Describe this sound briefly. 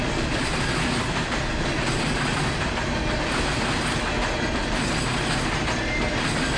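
CSX freight train cars rolling past, their steel wheels clacking over the rail joints in a steady, continuous run.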